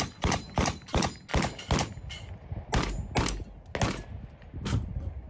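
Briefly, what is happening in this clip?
Gunfire on a three-gun match stage.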